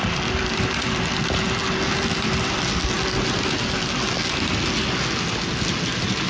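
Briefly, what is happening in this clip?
N scale model freight cars rolling along the track close by, their small wheels making a steady, fine clicking and rattling patter.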